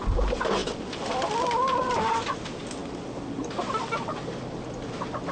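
Chickens clucking: one longer, arching call about one and a half seconds in, then a few short clucks. There is a dull thump at the start.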